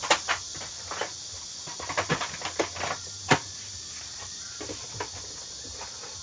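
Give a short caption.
Plastic cassette tape cases clacking and knocking as they are handled, slid onto wooden shelves and taken from a cardboard box.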